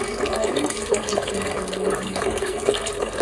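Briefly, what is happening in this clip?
Kitchen tap running in a steady stream into a rice cooker's inner pot of raw rice, splashing onto the rice and rinse water as the rice is washed.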